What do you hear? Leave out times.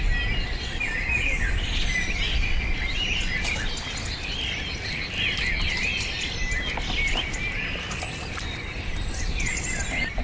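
A chorus of many birds chirping and calling without a break, with a low rumble underneath and a few short clicks scattered through.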